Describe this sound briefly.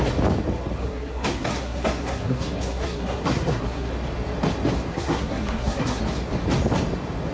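Sagano Scenic Railway trolley car running on its TR209 bogies, heard from inside the open-sided car: a steady loud rumble of wheels on rail with a continual clickety-clack as the wheels pass over rail joints.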